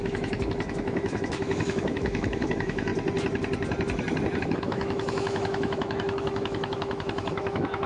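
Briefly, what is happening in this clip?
Fishing boat's inboard engine running steadily under way, with a rapid, even chugging and a steady hum.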